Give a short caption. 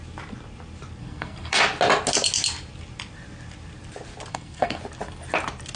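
A wooden dog puzzle box being knocked and rattled as a dog paws and noses at it: a few light clicks.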